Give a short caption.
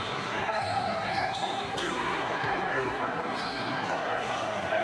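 Live basketball game sound in a gym: many voices from the crowd and players echoing around the hall, with a basketball bouncing on the hardwood floor.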